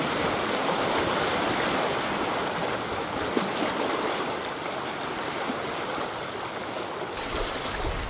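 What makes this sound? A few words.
waves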